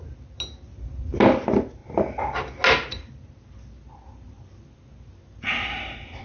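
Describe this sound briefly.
A disassembled tweeter's plastic housing and aluminium body handled on a tabletop: a series of knocks and clicks.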